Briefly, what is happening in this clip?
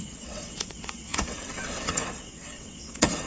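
A hand hoe digging into loose, dry soil: several sharp strikes of the metal blade into the earth.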